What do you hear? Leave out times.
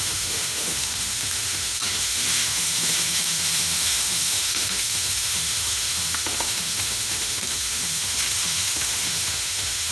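Ground pork and diced potatoes sizzling in a wok as a spatula stirs and scrapes them, knocking sharply against the metal pan now and then.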